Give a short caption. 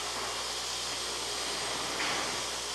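Steady background hiss of room noise.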